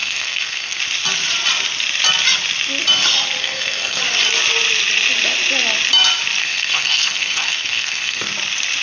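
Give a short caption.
Food sizzling in hot oil in a wok, a steady hiss throughout. A spatula scrapes and clicks against the pan as the food is stirred, in irregular clusters.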